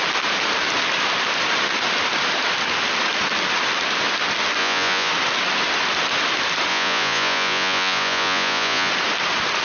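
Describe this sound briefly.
Heavy rain falling steadily, an even hiss of drops.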